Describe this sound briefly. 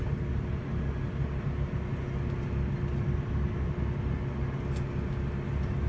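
Boat engine running steadily, a deep hum.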